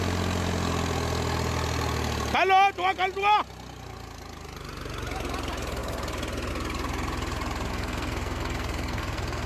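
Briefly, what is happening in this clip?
ACE DI 6565 tractor's diesel engine working hard under the load of an overloaded sugarcane trailer, heavy enough at the back to lift the tractor's front wheels off the road.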